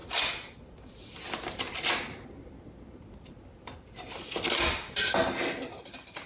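A knife blade slitting open a paper envelope in short scraping strokes, then paper rustling and crinkling from about four and a half seconds in as the contents are pulled out.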